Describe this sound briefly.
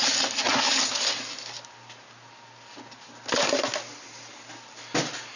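A cardboard shipping box being opened by hand: a knife cutting the packing tape, flaps pulled open, packing paper rustling and an inner cardboard box lifted out and set down on a table.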